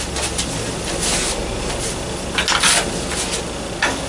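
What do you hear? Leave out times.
Large paintbrush softly brushing white primer paint across a stretched canvas.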